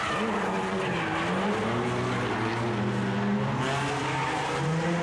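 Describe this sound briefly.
Drift cars sliding through a corner in tandem, their engines revving up and down hard under tyres that skid and squeal.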